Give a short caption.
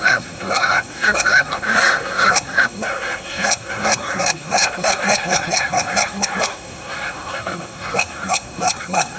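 A flock of Canada geese honking as it lands in a field, with many birds calling at once.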